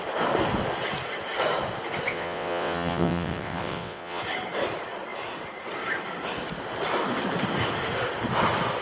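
Sea waves washing against the rocky shoreline, swelling and easing every second or two, with wind buffeting the microphone.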